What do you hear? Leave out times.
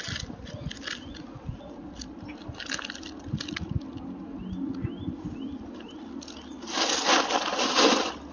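Footsteps crunching through dry fallen leaves, in several stretches of walking with pauses between.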